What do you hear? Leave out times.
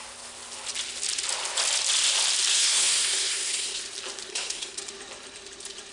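Electric motor starting up and spinning a tractor tire into a mound of dried corn kernels.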